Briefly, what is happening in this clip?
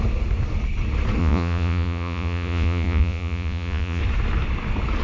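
Mountain bike rolling fast down a dirt and loose-rock trail: steady wind rush on the camera microphone over the rumble of tyres on the ground, with a few knocks from the bike.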